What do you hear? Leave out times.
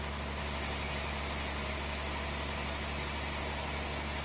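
Large sawmill band saw running steadily with a deep, constant machine hum.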